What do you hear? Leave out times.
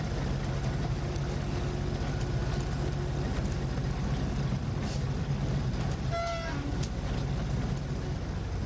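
Electro-Motive diesel-electric locomotive running under way, heard as a loud, steady engine drone in the cab.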